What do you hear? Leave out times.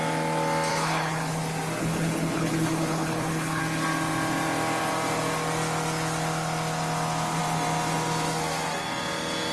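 CNC milling machine cutting a turbine blade under flood coolant: a steady, loud spindle and cutting sound with several held tones over a spray hiss.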